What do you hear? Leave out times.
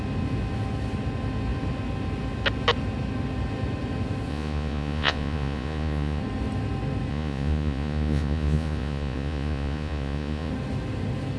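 Boat engine running with a steady low rumble and a faint mechanical hum.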